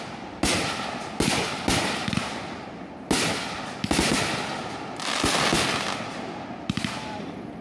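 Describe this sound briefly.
Aerial fireworks bursting in quick succession.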